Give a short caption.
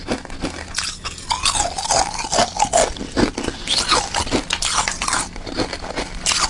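Hard hollow cylindrical ice cubes being bitten and chewed right at a clip-on microphone: a continuous run of sharp crunches and cracks.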